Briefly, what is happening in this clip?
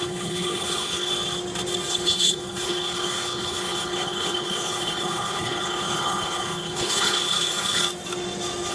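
CNC router spindle running with a steady high whine while its bit mills contoured terraces into a plywood mold, over the hiss of the cut.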